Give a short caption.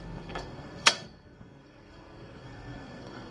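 A meat cleaver chopping down on a thick wooden chopping block.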